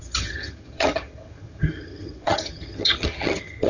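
Handling sounds from a set of small stacking containers that won't come apart: a few sharp clicks and taps spread through the moment, with light rustling in between.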